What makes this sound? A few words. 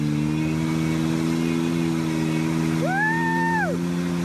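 motorboat engine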